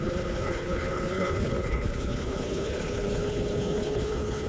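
Racing go-kart engine running hard at high revs, heard on board, its note rising slowly and steadily as the kart accelerates, over a rough low rush.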